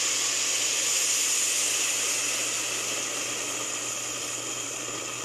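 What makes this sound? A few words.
sizzling pot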